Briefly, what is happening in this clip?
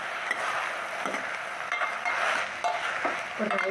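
A steel ladle stirring and scraping rice, paneer and vegetables in oil in a pressure cooker, over a steady sizzle of frying. There are several sharp clinks as the ladle knocks against the side of the pot.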